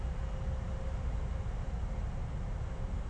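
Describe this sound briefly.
TTC Line 2 subway train running, heard from inside.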